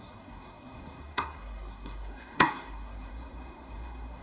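Tennis rally: a racket strikes the ball about one and a half seconds in, and a second, louder racket hit follows a little over a second later, with a softer knock of the ball between them.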